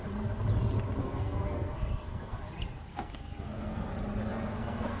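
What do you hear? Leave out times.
Pick-up truck towing a boat on its trailer along the road: a steady low rumble of engine and road travel.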